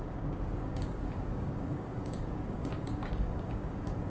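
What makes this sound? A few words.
computer mouse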